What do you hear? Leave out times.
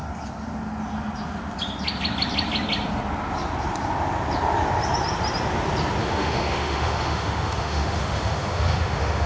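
Birds chirping with short, scattered calls.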